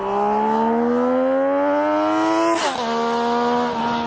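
An engine accelerating hard, its pitch rising steadily; about three seconds in it shifts up with a short crack and the pitch drops, then it pulls again at the lower pitch.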